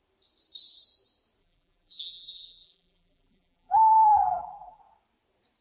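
Bird calls: two high, scratchy chirps in the first three seconds, then a louder, lower hooting call about four seconds in that falls slightly in pitch.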